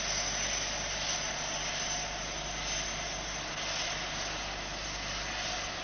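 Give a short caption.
British Rail InterCity 125 (HST) running away across a viaduct: the diesel power cars and the train make a steady noise that fades gradually as it recedes.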